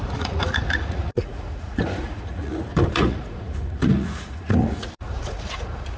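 Short knocks and clicks of hands working in a car's engine bay, then two loud thumps about three and a half and four and a half seconds in as the Mercedes CLA's plastic engine cover is pressed down onto its mounts, over a steady low hum.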